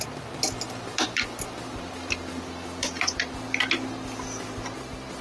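Light clicks and taps of a small Allen key and hardware being handled while a brake-hose guide is fastened to the fork, in irregular clusters, the loudest about a second in.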